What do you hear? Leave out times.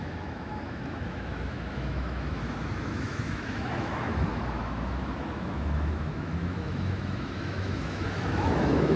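City street traffic.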